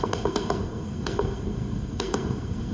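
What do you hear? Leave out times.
Push buttons on a K3 Pro wall-mounted infrared thermometer clicking as they are pressed to step through its settings menu.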